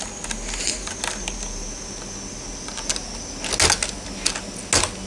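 Light, scattered clicks of a computer keyboard and mouse over a faint steady hum, with two louder sharp clicks about four and five seconds in.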